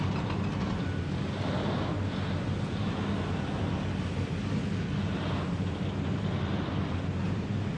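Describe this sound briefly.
A high-reach demolition excavator's diesel engine runs steadily under load while its crusher jaws break concrete, with debris crumbling and clattering down.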